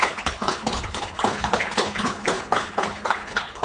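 A group of people applauding, a quick uneven patter of hand claps that stops just before the end.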